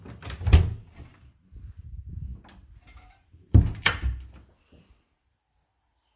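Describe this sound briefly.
An interior door with a round metal knob being opened.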